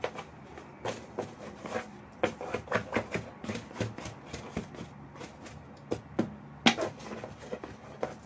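Hands pressing and tucking fabric lining into a cardboard box: irregular light rustles and taps, with one sharper tap about six and a half seconds in.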